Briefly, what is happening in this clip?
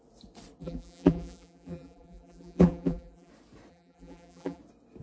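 Hands kneading a flour-and-water dumpling dough in a glass bowl: irregular soft thuds and knocks as the dough is pressed and turned against the glass.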